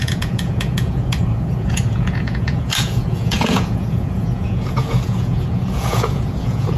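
Small clicks and handling noises from hands working a hot glue gun and pushing a decorative mushroom pick into a box arrangement, with two sharper knocks about two and a half and three and a half seconds in, over a low steady hum.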